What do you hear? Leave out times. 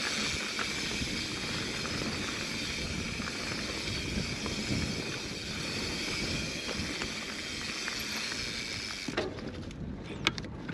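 Mountain bike riding a dirt singletrack: a steady rush of tyres on dirt and wind on the microphone, with scattered knocks from the bike.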